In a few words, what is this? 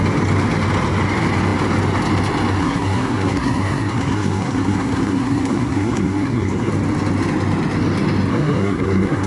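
combine harvester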